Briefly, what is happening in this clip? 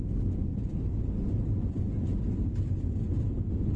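Loud, steady cabin noise of an Airbus A320-family jet airliner on its takeoff run and liftoff: a deep rumble of the engines at takeoff thrust.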